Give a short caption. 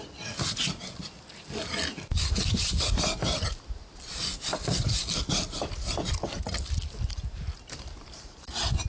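Cleaver slicing raw pork on a wooden chopping block: irregular strokes of the blade cutting through the meat, scraping and tapping on the wood.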